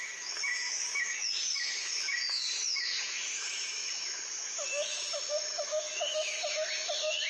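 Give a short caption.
Birds calling and chirping.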